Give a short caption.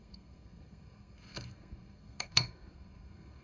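Near-quiet room with a few light clicks and knocks as painting brushes are swapped.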